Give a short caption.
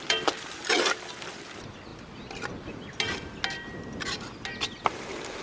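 Steel ladle clinking and scraping against a black iron kadai while stirring frying onions and chillies: a string of irregular metallic clinks that ring briefly, with one longer scrape, over a steady hiss.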